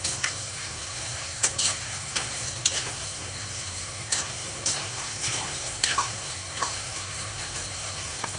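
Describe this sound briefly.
Shredded potato deep-frying in hot oil in a kadai while a metal slotted spoon stirs it: a steady sizzle with frequent sharp crackles and clicks.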